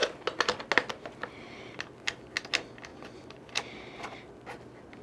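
A large telephoto lens being mounted onto a gimbal tripod head: irregular sharp clicks and knocks as the lens plate is set into the clamp and tightened.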